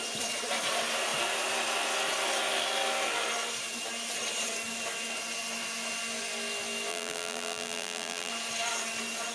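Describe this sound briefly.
Electric motors of a gyroscopic inertial thruster whirring steadily, several steady pitches shifting a few times.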